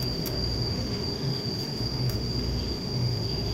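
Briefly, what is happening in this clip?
An insect calling in one steady, unbroken high-pitched tone, over a faint outdoor background hiss.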